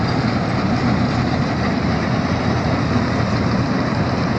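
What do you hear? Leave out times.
Combine harvester running steadily under load, a continuous engine and machinery noise with no breaks or changes in pitch.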